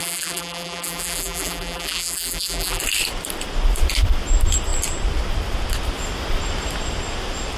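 Knife scraping and cutting a wild mushroom in the hand: a run of short, sharp scrapes and clicks, busiest about two to three seconds in, then fewer.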